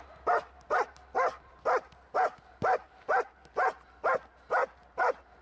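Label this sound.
dog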